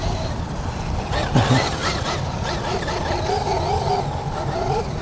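Brushless electric motor of a Traxxas UDR radio-controlled truck whining as it drives, its pitch rising and falling with the throttle over a low rumble, with a loud thump about a second in.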